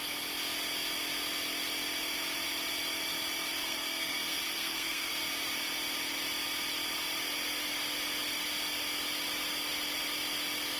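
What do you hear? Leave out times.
Bulkon hermetic refrigerant compressor with its shell cut open, running loudly and steadily with no oil in it, a steady hum that shifts slightly in pitch a couple of times: a compressor being run dry to destruction.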